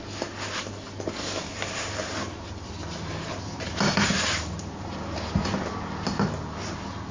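Spatula working a very wet, sticky pastry dough around a stainless steel mixing bowl. Soft, uneven scraping is broken by a few sharp knocks of the spatula against the bowl, the loudest about four seconds in.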